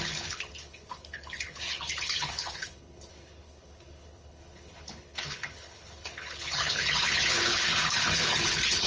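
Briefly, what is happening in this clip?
Soapy water streaming and squelching out of sponges as they are squeezed and lifted in a sink of sudsy rinse water: three long gushes.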